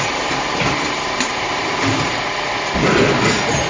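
A two-head liquid filling machine runs steadily, filling metal pails with solvent. About three seconds in there is a louder clatter lasting about half a second.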